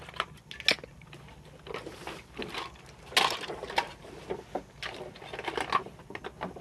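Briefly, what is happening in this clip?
Irregular clicks, knocks and rustles of hard plastic toy robots and cardboard packaging being handled, over a steady low hum.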